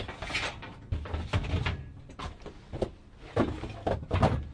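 Rummaging through a pile of junk: a plastic lid, cardboard boxes and old plastic oil bottles and cans being shifted, knocking and scraping against each other in a string of short clatters.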